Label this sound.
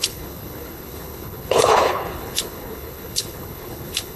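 revolver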